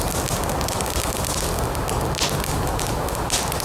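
The fuse of a heavy firecracker burning: a steady hiss with many small irregular crackles as it spits sparks and smoke.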